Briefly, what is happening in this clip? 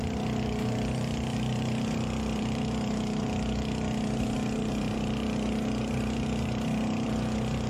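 Motorized outrigger boat's engine running steadily at cruising speed, with water rushing and splashing along the hull.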